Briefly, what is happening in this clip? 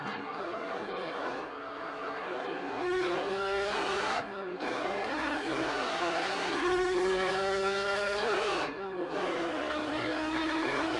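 Spec Corvette race car's V8 engine under racing load, heard from inside the car.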